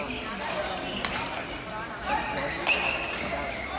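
Badminton rally: sharp racket strikes on the shuttlecock every second or two, the loudest about three seconds in, over people talking in the hall.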